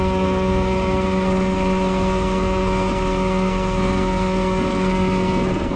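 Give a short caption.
Mirocopter SCH-2A ultralight coaxial helicopter in cruise flight, its engine and rotors running at a steady, unchanging pitch, heard from the open seat.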